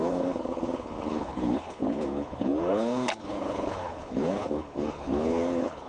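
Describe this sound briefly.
Beta two-stroke enduro motorcycle being ridden.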